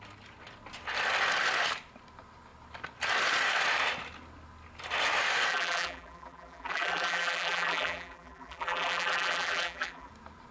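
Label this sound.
toy train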